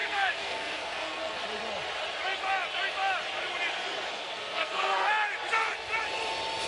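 Steady stadium crowd noise from a packed American football stadium before a snap, with faint shouted voices rising over it now and then.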